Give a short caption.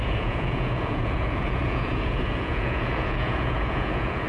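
Boeing 767-300ER airliner climbing out after takeoff.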